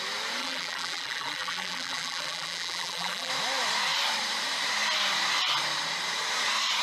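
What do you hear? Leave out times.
Road traffic passing close to a stationary car, heard from inside it: a steady hum of engines and tyres.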